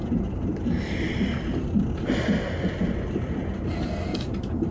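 Low, steady rumble of background noise with faint rustling. Two soft hissing swells come about one second and two and a half seconds in.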